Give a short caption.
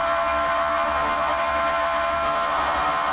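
Small no-name cordless airbrush compressor running at a steady, unchanging pitch under continuous spraying, with air hissing from the airbrush.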